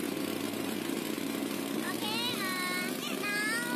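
Small river boat's engine running steadily under way. High-pitched voices call out over it from about halfway through.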